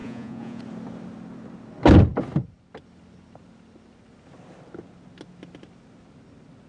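The 2010 Ford Mustang GT's door being shut about one and a half seconds in: a heavy thud with a quick second knock as it latches, after which the outside sound drops away. A few faint clicks follow.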